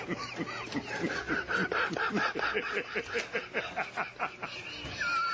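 Several people laughing uncontrollably in quick, repeated bursts of giggling.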